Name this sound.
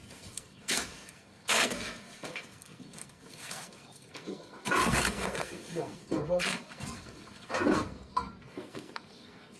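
knocking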